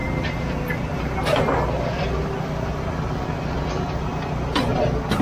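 Busy night-market ambience: background chatter of people over a steady low hum, with a few sharp clatters, one about one and a half seconds in and two more near the end.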